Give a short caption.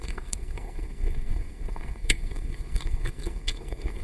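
A person biting and chewing a fresh green onion stalk: faint, irregular crisp crunches and mouth clicks.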